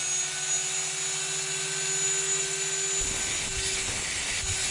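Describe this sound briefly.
Washing-machine brushed commutator motor switched on through a power-tool speed regulator.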